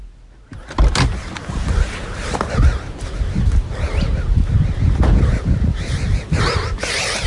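A car door thumps open about half a second in. Then comes the rustle and knocking of a phone being carried by someone getting out and running, and two loud thumps just before the end.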